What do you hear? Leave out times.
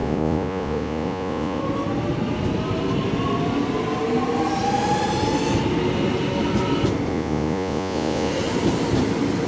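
Alstom X'trapolis electric multiple unit pulling away from the platform.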